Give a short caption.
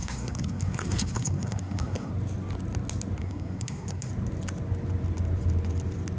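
African grey parrot eating from a metal bowl of seed and pellet mix: irregular crunches, cracks and sharp clicks as its beak picks through and bites the food, coming in clusters with short pauses between.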